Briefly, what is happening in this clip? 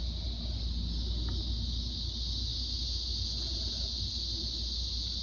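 A steady, high-pitched chorus of insects buzzing.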